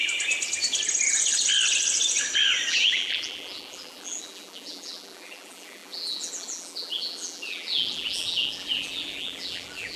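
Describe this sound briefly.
Birds chirping and singing.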